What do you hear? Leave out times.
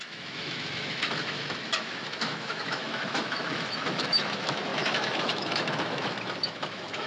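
Lorry running.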